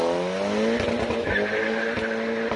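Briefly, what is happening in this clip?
Volkswagen Golf engine and exhaust accelerating.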